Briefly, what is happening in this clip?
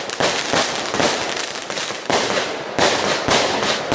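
Fireworks display going off.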